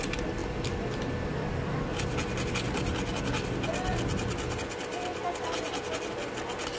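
Small stiff brush scrubbing a printed circuit board around freshly soldered surface-mount parts, a faint dry scratchy brushing, to clean off flux residue. A faint steady hum runs underneath.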